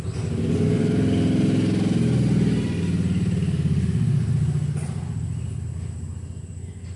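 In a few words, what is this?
vehicle engine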